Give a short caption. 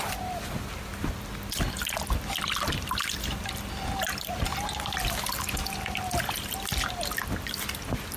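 Water splashing, sloshing and dripping in a metal basin as whole trigger fish are rubbed and rinsed by hand, in short irregular splashes and drips.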